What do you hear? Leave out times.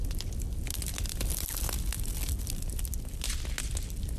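Burning wood crackling: irregular sharp pops and snaps over a steady low rumble of the fire.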